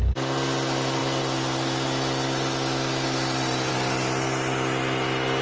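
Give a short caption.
Wood-Mizer LX150 portable sawmill running steadily under load as its band blade cuts along a log, an even engine hum under a hiss of sawing.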